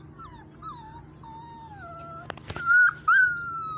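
Puppy whining: several thin, wavering whimpers, then two loud, high-pitched cries in the last second and a half, the second drawn out and slowly falling.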